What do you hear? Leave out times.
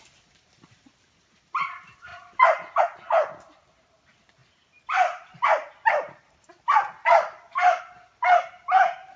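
Rabbit beagle barking on a rabbit's trail.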